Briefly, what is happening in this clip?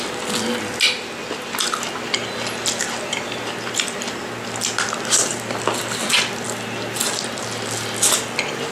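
Close-up eating of a seafood boil: wet chewing and lip-smacking with irregular sharp clicks and smacks.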